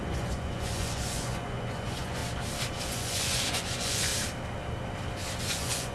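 Wiping and scrubbing a painted wooden floor by hand, a run of rubbing strokes that gets louder about halfway through.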